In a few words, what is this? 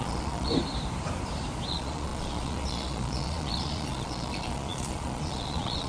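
bird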